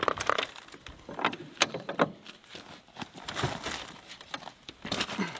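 Hi-Lift jack being worked under a heavy wooden shed: irregular metallic clacks and knocks from the jack's climbing mechanism on its steel bar.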